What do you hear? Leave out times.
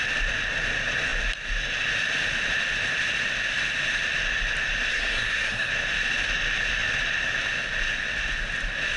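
Downhill mountain bike rolling fast over a dirt trail, heard from a helmet-mounted camera: steady wind rush on the microphone with the rumble and knocks of the tyres and bike over the ground.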